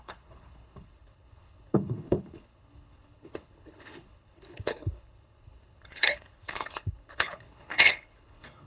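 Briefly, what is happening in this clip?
Glass mason jar and its metal lid being handled on a kitchen counter: a string of irregular clinks and knocks of glass and metal.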